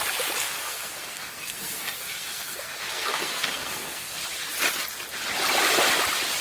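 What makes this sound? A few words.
waves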